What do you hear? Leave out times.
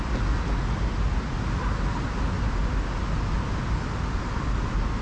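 Steady city road traffic: a low rumble under an even hiss of passing vehicles.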